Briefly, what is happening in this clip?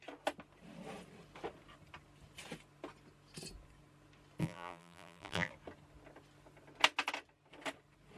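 Scattered clicks, taps and rustles of objects being handled, over a faint steady low hum.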